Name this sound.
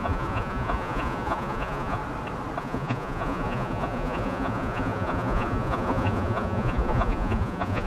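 turn signal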